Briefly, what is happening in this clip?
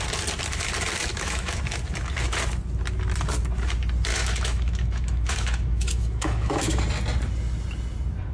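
Handling noise as foam-tipped cleaning swabs are fetched and laid out on a rubber repair mat.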